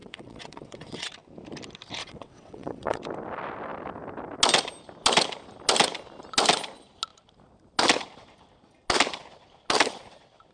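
Remington autoloading shotgun firing bird shot in a quick string: four shots about two-thirds of a second apart, then three more spaced out over the next few seconds.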